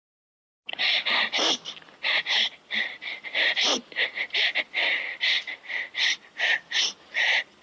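A child crying in short, gasping sobs, about three a second, starting about a second in.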